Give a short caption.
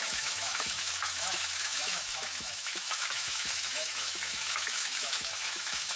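Chicken pieces sizzling steadily as they fry in a skillet, with scattered clicks and scrapes of a spoon stirring in a metal baking pan.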